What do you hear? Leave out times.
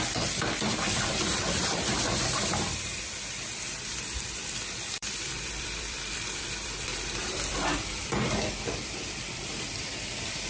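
Fried rice sizzling in a wok over a high gas flame while a metal spatula scrapes and clacks against the wok as it is stirred.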